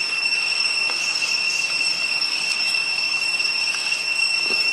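Steady high-pitched insect drone in woodland, one unbroken whine with a higher overtone, and a few faint ticks over it.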